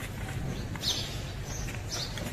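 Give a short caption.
Small birds chirping now and then, with short high chirps that drop in pitch, over a steady low outdoor background rumble.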